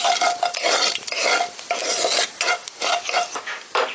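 Nigella seeds sizzling in hot oil in a non-stick kadai, with a wooden spatula scraping and stirring across the pan in irregular strokes.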